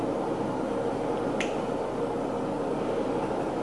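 Steady low room hiss with one short, sharp click about one and a half seconds in.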